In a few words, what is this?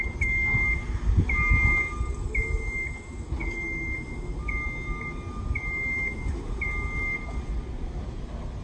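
lift alarm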